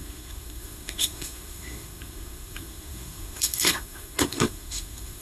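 A few sharp snips of scissors cutting open the seal on a small eyeshadow compact's packaging, coming about three and a half seconds in.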